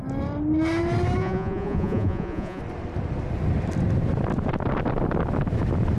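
Segway GT2 electric scooter's hub motors whining, the whine rising in pitch as the scooter accelerates. Wind noise on the microphone builds with speed and is the loudest sound in the second half.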